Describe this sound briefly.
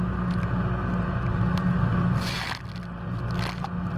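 Jet ski engine running at steady revs.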